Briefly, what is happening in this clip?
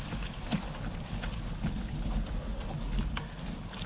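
Gravel bike riding over rough gravel: a steady wind rumble on the action camera's microphone, with the tyres on loose gravel and the bike rattling in scattered clicks and knocks.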